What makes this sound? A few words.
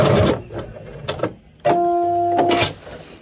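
sewing machine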